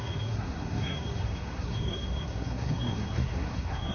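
A vehicle's reversing alarm beeping about once a second, each beep about half a second long, over a low background rumble.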